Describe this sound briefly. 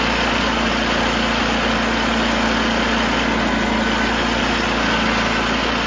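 John Deere 317 lawn tractor engine running steadily at constant speed, driving its front-mounted snowblower as it throws snow.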